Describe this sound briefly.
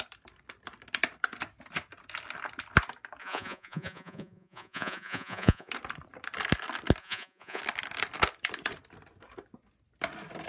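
A clear plastic blister tray from a toy package crinkling and crackling as it is handled and pulled apart. Several sharp clicks stand out through it.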